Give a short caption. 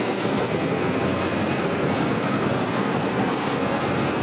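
Seed potato cutter running: its belt-and-pulley drive, conveyor and bladed rollers turning with a loud, steady mechanical rattle and the clatter of potatoes tumbling through and dropping as cut pieces.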